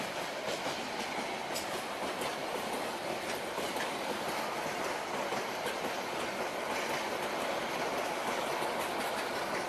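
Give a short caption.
Meter-gauge passenger train passing at speed.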